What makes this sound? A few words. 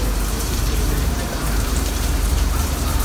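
person eating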